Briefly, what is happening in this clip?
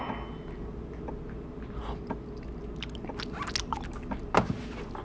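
Spoon clicking against a small dish during eating.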